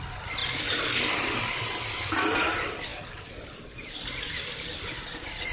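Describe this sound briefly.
Electric RC drift car running on asphalt.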